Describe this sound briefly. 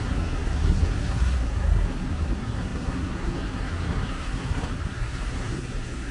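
Street traffic.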